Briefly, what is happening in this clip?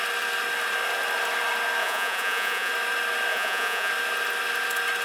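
Steady machine hum made of several fixed pitches over a light hiss, as from a fan or appliance motor.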